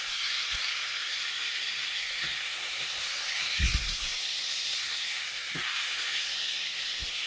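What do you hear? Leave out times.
Cod fillets sizzling in hot olive oil in a stainless steel frying pan.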